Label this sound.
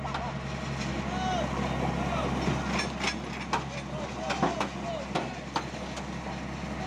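motor grader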